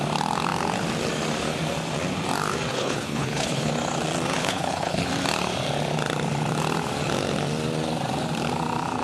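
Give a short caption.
Several sport quad (ATV) engines revving on a race start line, their pitch rising and falling.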